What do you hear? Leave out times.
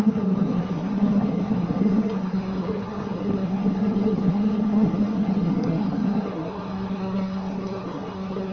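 CRJ-200's twin rear-mounted GE CF34 turbofans at taxi idle, heard from inside the cabin.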